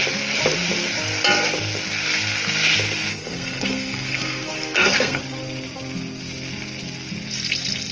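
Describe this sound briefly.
Eggplant slices and tomato-chili sauce sizzling as they are stir-fried in an iron wok, with a metal spatula now and then scraping and clanking against the pan.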